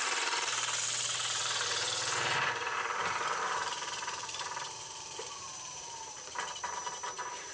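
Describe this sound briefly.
Veritas dowel maker's blade shaving a square wood blank, spinning in a lathe chuck, into a 3/8" round dowel: a loud, steady hissing cut.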